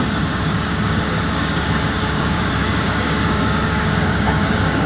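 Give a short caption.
Diesel locomotive engine idling steadily while the train stands still.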